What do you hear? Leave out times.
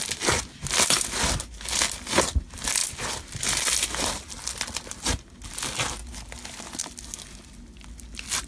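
Clear slime packed with Bingsu beads being squished and stretched by hand, giving an irregular run of crunching and crackling, in louder and quieter spells.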